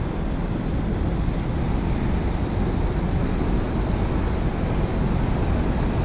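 Steady, loud wind rush on the microphone of a Bajaj Dominar 400 riding at road speed, heaviest in the low end. The bike's single-cylinder engine runs underneath.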